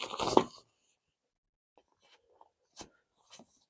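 Fabric of a Wildland Oasis 180 awning rustling as it is pushed up by hand, stopping after about a second. A few faint clicks and taps follow, one sharper click about three seconds in.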